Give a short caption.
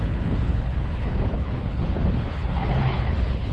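Wind buffeting the microphone in the open back of a moving pickup truck, over the steady low rumble of the truck on a dirt road.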